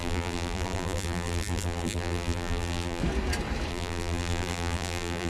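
Steady low rumble of cabin noise inside an Emirates Airbus A380 rolling along the taxiway after landing, heard from a passenger seat. A few sharp clicks come between about one and three and a half seconds in.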